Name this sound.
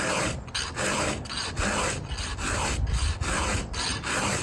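chainsaw file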